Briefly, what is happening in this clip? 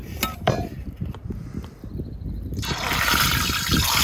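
Pieces of carp sizzling in hot oil in a frying pan over a wood fire.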